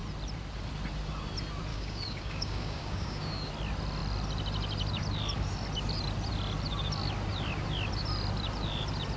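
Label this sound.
birds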